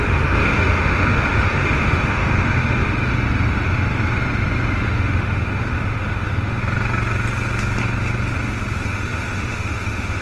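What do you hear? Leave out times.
ATV engine running under way on a dirt track.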